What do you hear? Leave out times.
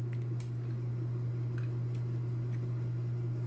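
A loud, steady low hum, with a few faint clicks and crackles from hands peeling the membrane off a pomelo segment.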